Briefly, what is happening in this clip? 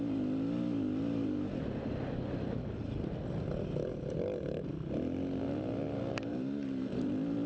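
Dirt bike engine running hard, close up. Its pitch rises and falls again and again with the throttle and gear changes.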